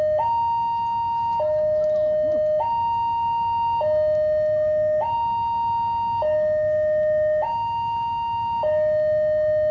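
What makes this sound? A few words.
crossing alarm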